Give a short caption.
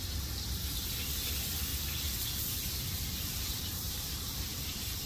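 Pieces of precooked ribeye sizzling in very hot oil in a steel wok: a steady high hiss over a low rumble, with a couple of faint clicks.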